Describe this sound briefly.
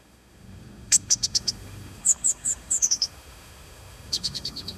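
Orange-headed thrush calling: repeated bursts of short, very high, rapid chirps and sweeping whistles.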